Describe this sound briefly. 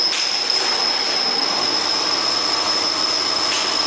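YFML-720 hydraulic laminating machine running, its rollers turning with a steady mechanical whir and a high, constant whine.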